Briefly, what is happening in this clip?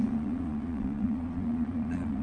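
A steady loud hum.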